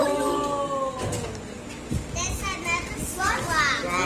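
Excited voices of children and adults: a drawn-out "wow" trailing off in the first second, quieter crowd chatter, then more excited exclamations near the end.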